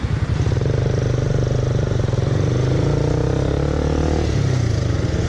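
KTM Duke 200's single-cylinder engine running under way at highway speed, with wind rushing over the microphone. The engine note falls for about a second around three seconds in, then picks up again.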